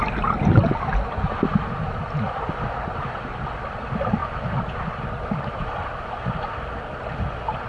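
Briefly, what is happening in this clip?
Muffled underwater sound of a swimming pool picked up by a submerged camera: churning water with many low thumps.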